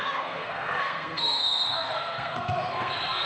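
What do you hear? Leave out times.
Busy indoor volleyball hall: many overlapping voices from players and spectators, with volleyballs being hit and bouncing on the courts and short high-pitched sounds now and then, all echoing in a large room.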